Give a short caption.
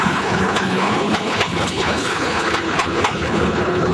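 Diesel engines of loaded Scania timber lorries running as they move off and pull away. The engine note rises and drops several times.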